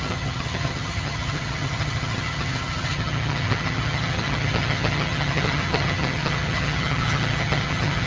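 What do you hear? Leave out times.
Vertical band sawmill running steadily, its blade cutting through a teak log: a continuous low machine hum with a high hiss over it.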